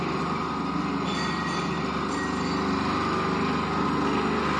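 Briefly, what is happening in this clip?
Feed pellet line machinery running steadily: a flat die pellet mill with its electric-driven conveyors, loud and even.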